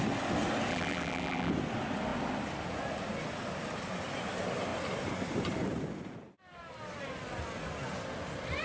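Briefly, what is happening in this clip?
Classic cars driving slowly past, engines running under the chatter of a crowd.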